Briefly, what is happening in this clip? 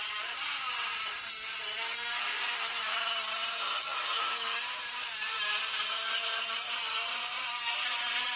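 Hand-held power tool with an abrasive cutting disc cutting through steel plate. The disc whines steadily, its pitch sinking and rising several times as the cut loads and frees the motor.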